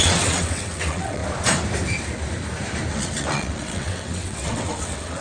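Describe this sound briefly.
Freight train's covered hopper cars rolling past close by: a steady rumble of wheels on rail, with a few clanks and short metallic screeches from the wheels and couplers.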